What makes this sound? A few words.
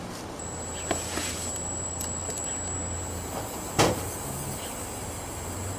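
3D pen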